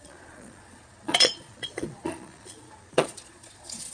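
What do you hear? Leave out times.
Light metallic clinks and taps as a piston ring and a feeler gauge are handled in a motorcycle cylinder bore while the ring end gaps are checked. There are about half a dozen separate clinks.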